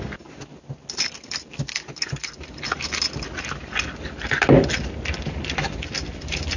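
Light clinking and rattling of small hard objects, with one louder clack about four seconds in.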